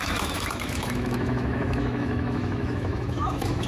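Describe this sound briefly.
Tennis ball struck by rackets in a doubles rally.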